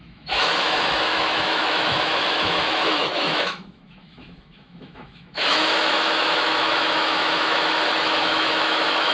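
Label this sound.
drill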